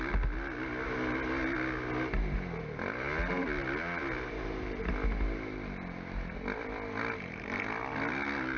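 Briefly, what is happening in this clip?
Sport ATV engine at race pace, its revs climbing and dropping again and again through gear changes and corners. Heavy low buffeting rumbles come and go on the onboard microphone.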